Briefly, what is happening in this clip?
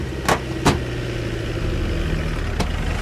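Fingers tapping on a car's metal bonnet.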